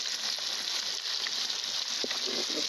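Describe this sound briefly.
Masala-marinated carp pieces deep-frying in hot oil in a wide metal kadai: a loud, steady sizzle.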